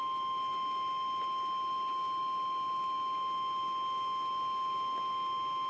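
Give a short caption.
Rain drumming on the car.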